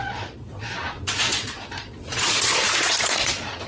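Plastic wrapping crinkling as a packet of cheese is picked up and handled, loudest for about a second in the second half.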